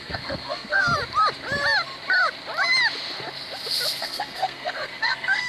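A litter of 26-day-old Kishu Inu puppies whimpering and whining: a steady string of short, high cries, each rising and falling in pitch, a few every second.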